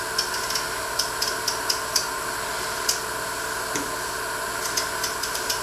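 Small irregular clicks of a paring knife cutting and scraping the skin off a boiled potato by hand, over a steady background hum.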